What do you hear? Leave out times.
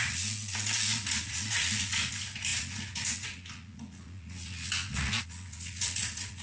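Crinkling and rustling of seasoning-cube wrappers as the cubes are unwrapped and crumbled by hand over a pot of chicken, in irregular crackles.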